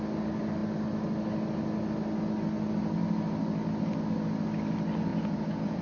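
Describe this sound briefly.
A steady machine hum holding several constant pitches, unchanging in level.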